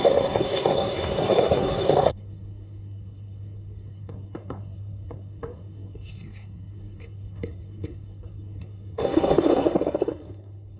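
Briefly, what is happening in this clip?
Electric hand mixer beating cake batter in a stainless steel bowl.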